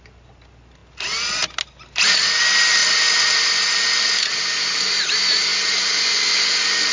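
Power drill with a drill bit boring out the hole left by a broken brake bolt to tap size. It gives a short spin-up about half a second in, then runs steadily for about five seconds as it cuts.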